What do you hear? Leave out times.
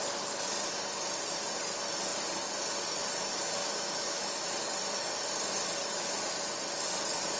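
Steady mechanical whirr of an old film projector running, with hiss and a constant hum.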